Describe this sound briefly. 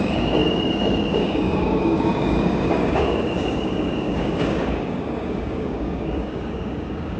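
New York City Subway R160 train accelerating out of an underground station. Its traction motors whine in tones that step upward in pitch, over the rumble of wheels on rail.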